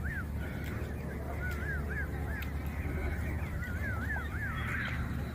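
Canada geese calling in three short runs of quick rising-and-falling honks, two to four calls each, over a steady low rumble.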